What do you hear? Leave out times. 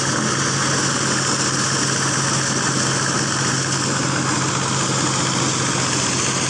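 Motorised corn sheller with twin blowers running steadily: a constant engine hum under a continuous whirring rush from the threshing drum and fans.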